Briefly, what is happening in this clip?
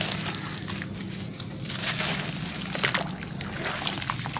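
Wet sand-cement chunks crumbled and squeezed by hand in a tub of water: sloshing water with gritty crunching and many small crackles as crumbs break off and drop in.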